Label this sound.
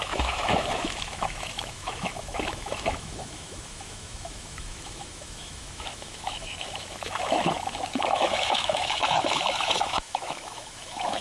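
dog splashing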